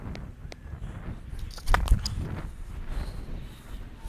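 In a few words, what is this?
tennis serve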